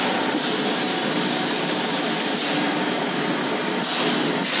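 EPS foam cup moulding machine running with a steady hiss, broken three times by short, sharp hissing blasts: once about half a second in and twice close together near the end.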